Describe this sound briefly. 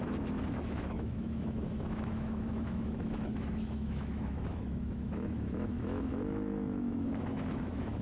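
Can-Am ATV engine running under way off-road.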